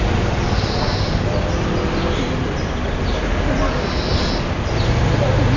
Pl. Georges Clemenceau, Aix-les-Bains, France - Le triangle des pigeons
Trois cèdres délimitent un triangle refuge pour les pigeons, un verdier et quelques moineaux complètent l'avifaune, dans les véhicules de passage on distingue le bruit de moteur caractéristique de la voiturette sans permis fabriquée à Aix, l'Aixam.
Auvergne-Rhône-Alpes, France métropolitaine, France, 9 July, 11:45